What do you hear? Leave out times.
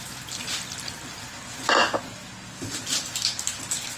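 Chopsuey simmering in an aluminium wok, its sauce sizzling and popping.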